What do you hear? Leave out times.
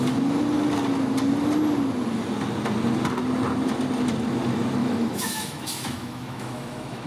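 Garbage truck with a Curotto-Can automated arm working curbside carts. The diesel engine revs up and down in four bouts as the hydraulic arm lifts and tips each cart, with a few sharp clanks and short air-brake hisses.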